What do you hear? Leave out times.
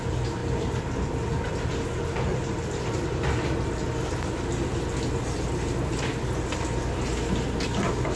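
Water running from a bathroom tap into the sink while hands are washed, as a steady rush.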